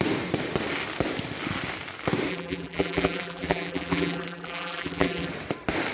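Aerial fireworks display: shells bursting overhead in quick succession, with loud bangs and many smaller sharp pops between them.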